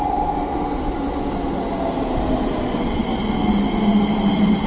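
Keikyu 1000 series electric commuter train pulling into the platform and braking, its motor whine falling slowly in pitch as it slows. About three seconds in, a set of high steady whine tones joins it.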